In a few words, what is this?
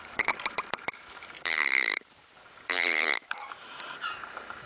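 dog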